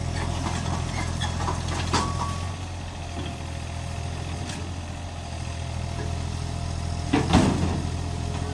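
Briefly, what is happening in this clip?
Yanmar mini excavator's diesel engine running steadily as the machine tracks down steel loading ramps off a tipper truck.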